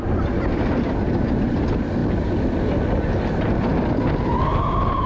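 Vekoma suspended family coaster train running at speed through banked turns: a steady, loud rush of wind and rumble of the wheels on the steel track. A brief rising-and-falling whine comes in about four seconds in.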